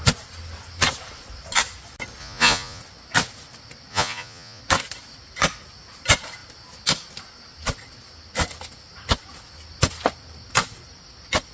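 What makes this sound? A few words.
chopping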